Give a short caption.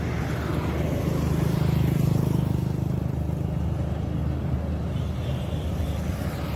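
Diesel locomotive hauling an express train slowly over a river bridge with a steady low rumble.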